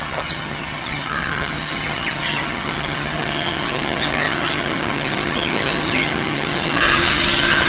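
Birds chirping and crows cawing over a low steady engine hum from a distant narrow-gauge diesel locomotive. A steady hiss starts suddenly about seven seconds in.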